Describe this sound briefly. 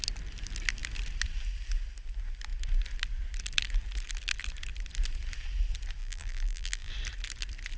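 Snowboard sliding through deep powder snow: a continuous crackling hiss of snow against the board, full of small sharp ticks, over a steady low rumble of wind on the microphone.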